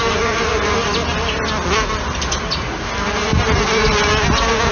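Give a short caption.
Bees buzzing in flight: a steady, slightly wavering wing hum.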